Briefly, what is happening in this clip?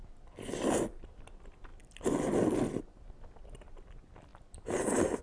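Close-up slurping of hot, spicy kalguksu (knife-cut noodles) in broth.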